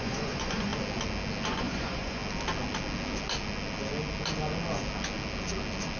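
Light ticks and clicks of hands handling the small plastic parts of a Boya BY-M1 lavalier microphone, with two sharper clicks a little under a second apart near the middle.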